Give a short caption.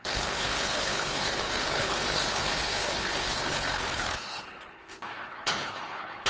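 Cordless impact wrench hammering on a nut at a GMT400 truck's front steering knuckle in a long steady rattle.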